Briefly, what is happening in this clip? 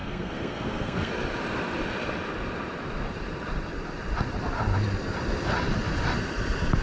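Waves breaking and washing over shore rocks, with wind buffeting the microphone.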